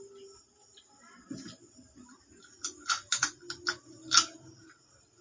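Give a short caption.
Sharp eating clicks and mouth smacks as crab meat is picked from the shell by hand and eaten.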